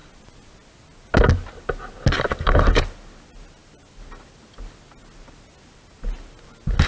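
A few short bursts of clicking, knocking and rustling, about one and a half seconds in, again a second later, and near the end: the Caterham Super 7's racing harness straps and buckle being handled and fastened.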